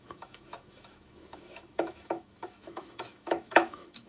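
Irregular light metallic clicks and knocks from hand and tool work on a Myford ML7 lathe headstock, as a bearing cap screw is tightened and the spindle is turned by hand in its white-metal bearings to feel for play.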